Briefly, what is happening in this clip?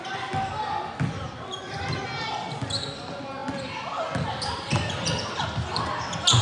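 Sounds of a basketball game in a gymnasium hall: a basketball bouncing on the hardwood court, players' and spectators' voices, and brief high-pitched squeals.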